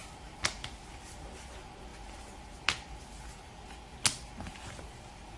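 Cut pieces of pull-up leather being handled and set down on a cutting mat: faint rustling with a few sharp light taps.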